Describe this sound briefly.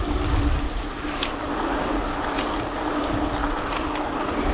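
Wind buffeting the microphone of a camera on a moving mountain bike, over a steady hum with scattered light ticks.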